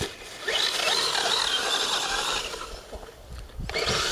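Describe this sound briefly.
Brushless electric motor of a Traxxas Stampede 4x4 RC truck on a 3S LiPo whining and rising in pitch over and over as it accelerates.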